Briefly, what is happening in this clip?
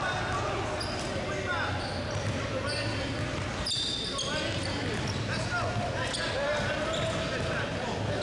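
A basketball bouncing on a hardwood gym court, with players' and onlookers' voices echoing around a large hall.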